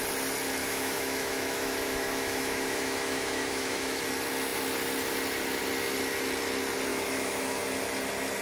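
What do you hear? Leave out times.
Electric pressure washer running steadily, its motor and pump humming under the hiss of the high-pressure water jet striking the concrete slab.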